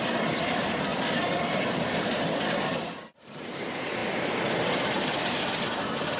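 Fujiyama steel roller coaster train running along its track, a steady mechanical running noise with fast fine ticking; the sound cuts out briefly a little over a third of the way in.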